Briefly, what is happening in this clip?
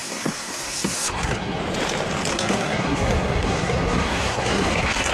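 Leaves and twigs of dense scrub brushing and rustling against a person and pack as they push through, with a few small snaps.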